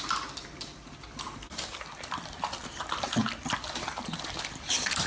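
Two dogs eating a raw meal from bowls: irregular wet chomping, smacking and crunching, busier near the end.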